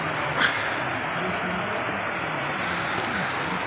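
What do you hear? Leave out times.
Steady, high-pitched insect chorus, an unbroken shrill buzzing that does not change.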